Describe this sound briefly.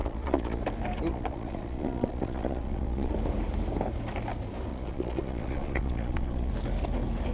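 Jeep Wrangler TJ crawling slowly over rocks, its engine running low and steady under the crunch of tyres on loose stone.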